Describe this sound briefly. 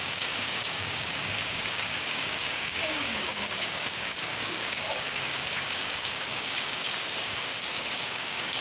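Light, fine rain falling steadily, a dense patter of drops.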